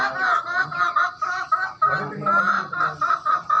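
Chickens clucking close by: a loud, rapid run of short, repeated calls, about four a second.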